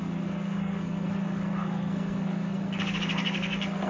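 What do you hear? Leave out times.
Steady low hum of outdoor background noise.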